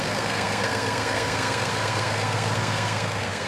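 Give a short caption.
Minneapolis-Moline GB tractor's six-cylinder engine running slowly.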